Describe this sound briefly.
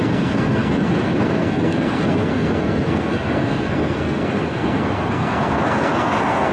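Freight train cars rolling past: a steady rumble of steel wheels on rail with quick, regular clicks over the rail joints.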